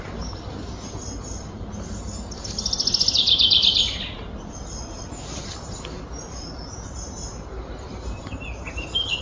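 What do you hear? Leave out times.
Birds singing outdoors.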